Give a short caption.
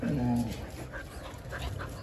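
Jindo dogs playing roughly on dirt ground: scuffling, sniffing and panting, with a couple of short, low whines.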